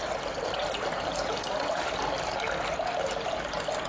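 Cold water poured in a steady stream into a steel pot of buttermilk mixture, splashing into the liquid.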